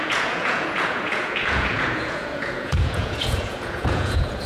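Table tennis ball being served and played in a rally: one sharp click about three seconds in, with low thumps of the players' feet on the court floor around it.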